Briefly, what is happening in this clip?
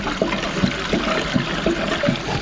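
Outdoor field sound.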